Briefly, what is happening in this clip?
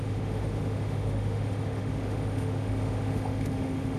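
Boat motor running steadily, a low even hum.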